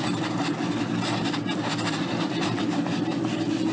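A paintbrush scratching faintly across canvas in short, irregular strokes and dabs as oil paint is worked into the hair, over a low steady hum.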